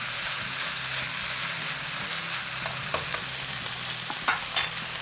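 Chicken and vegetables sizzling steadily as they stir-fry in a hot wok. A few short, sharp clicks and knocks come in the second half.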